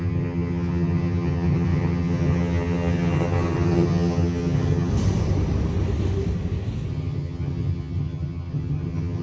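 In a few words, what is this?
freight train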